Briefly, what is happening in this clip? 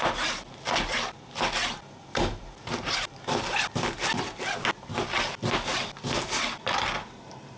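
Kitchen cooking sounds: a frying pan and pot lids knocking and clattering on a hob, with cooking utensils clinking.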